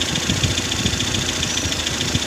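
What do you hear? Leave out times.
Freshly rebuilt Renault Energy inline-four petrol engine idling steadily.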